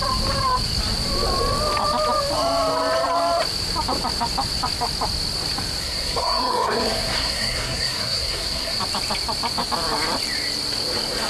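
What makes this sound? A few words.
chicken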